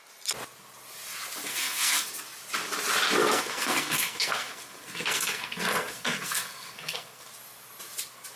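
Rustling and crackling of a garment being handled, with a sharp click about half a second in and another near the end.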